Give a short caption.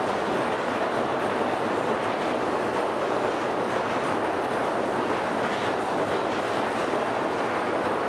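Ping-pong balls bouncing and rolling down a large slope of sheet-metal panels, a dense, steady rattling clatter.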